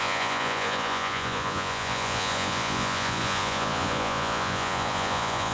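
Freight wagons (flat cars loaded with tank containers and swap bodies) rolling past at speed: a steady noise of steel wheels on rails, with faint steady whining tones from the running gear.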